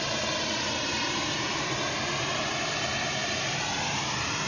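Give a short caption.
Pink noise played loud through a PA system's subs and tops as a measurement signal for checking time alignment and system coherence. It is a steady, even hiss that starts abruptly, with a slow phasing swirl from the large room's reflections.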